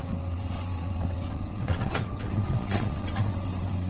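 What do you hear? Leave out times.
Steady low engine hum, like a truck engine running, with scattered short clicks and knocks.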